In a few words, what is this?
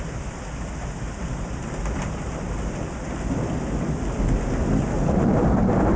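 thunderstorm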